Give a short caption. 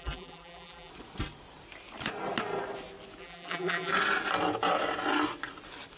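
Two sharp metal clanks of a long metal spatula against a large metal biryani pot.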